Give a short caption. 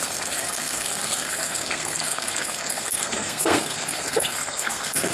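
Mushroom curry simmering in an aluminium pot on a gas stove: a steady hiss, with a few light knocks of a steel spoon against the pot.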